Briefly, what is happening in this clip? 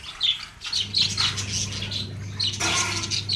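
A flock of budgerigars chattering and squawking without pause.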